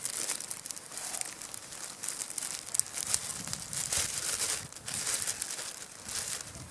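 Plastic bread bag crinkling and rustling as hands open it and take out a slice of bread, with many irregular crackles.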